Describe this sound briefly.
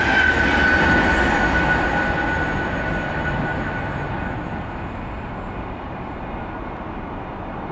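A Virgin Pendolino electric express passing close at speed.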